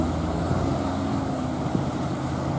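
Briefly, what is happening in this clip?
Small passenger ferry's engine running with a low hum as the boat passes close.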